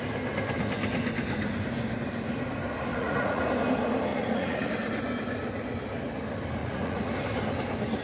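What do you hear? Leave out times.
Double-stack container freight cars rolling past close by.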